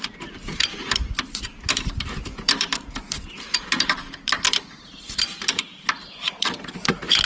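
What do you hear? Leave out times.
Steel open-end wrench clicking and clinking irregularly against a fuel-line fitting at a Fiat 480 tractor's diesel filter, as the fitting is snugged up lightly over an aluminium sealing washer.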